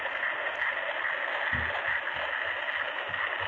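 Recorded ultrasound fetal heartbeat played from a small sound box inside a teddy bear. Loud hiss through a tiny speaker carries a soft, fast pulse of about two and a half beats a second, then cuts off suddenly near the end.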